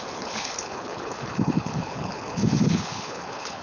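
A thin stream of water from a hose splashing steadily onto a flat panel and trickling off into a drain trough. Two short low rumbles come about one and a half and two and a half seconds in.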